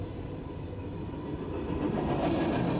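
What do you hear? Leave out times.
CSX mixed freight train.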